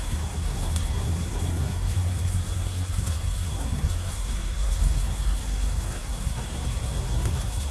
Sound effects > Animals
020525 2240 ermesinde grilos telefone 011
Friday, May 2nd Around 10:40 pm In Ermesinde Rainy ambiance with crickets in the background (ss-n, fx-n) Cell phone microphone Recorded outdoors, far from the sound source 020525_2240_ermesinde_crickets_telephone_01